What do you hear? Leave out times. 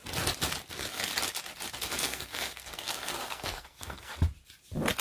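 Thin clear plastic packaging bag crinkling and rustling as it is handled during unpacking.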